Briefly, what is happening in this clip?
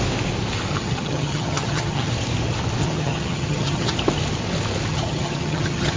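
Indoor swimming pool ambience: swimmers' splashing and churning water, with a steady low hum underneath and a few faint clicks.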